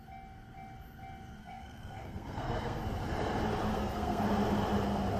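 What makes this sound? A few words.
train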